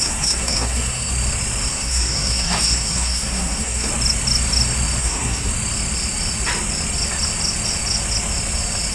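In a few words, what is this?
cricket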